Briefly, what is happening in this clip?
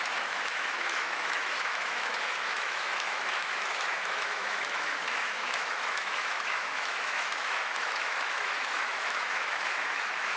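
Large audience applauding steadily and without a break.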